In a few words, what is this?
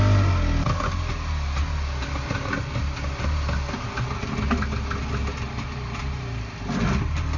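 outboard motor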